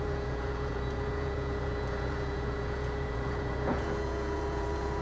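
Concrete boom pump truck's diesel engine running with a steady drone, with a single short knock about three and a half seconds in.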